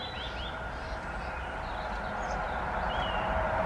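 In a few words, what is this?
birds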